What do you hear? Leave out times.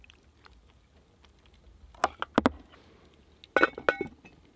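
Wooden spoon scooping saucy tortellini out of a cast-iron pot into a metal bowl.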